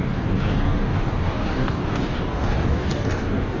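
Footsteps crunching on a gravel path over a steady rushing noise.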